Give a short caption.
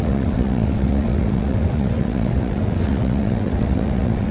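Steady low mechanical hum with one constant droning tone and a low rumble underneath, like building machinery running.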